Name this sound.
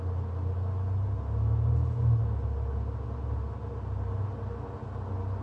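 rumble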